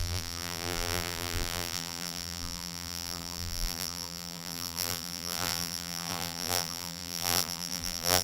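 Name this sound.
rustling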